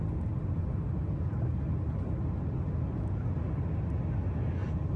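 Boeing 787-8 jet engines at takeoff thrust, heard inside the passenger cabin as a steady, loud, low rumble during liftoff and initial climb.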